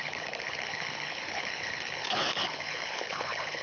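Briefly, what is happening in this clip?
Horse loping through soft arena dirt.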